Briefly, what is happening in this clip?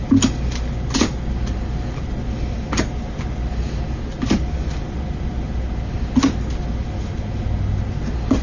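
Trading cards in rigid plastic holders being shuffled and stacked by hand.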